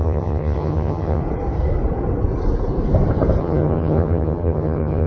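Steady outdoor ambience: a loud low rumble with hiss above it, cutting off suddenly near the end.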